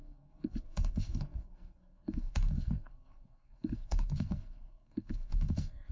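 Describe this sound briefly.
Typing on a computer keyboard: short bursts of key clicks, about six of them.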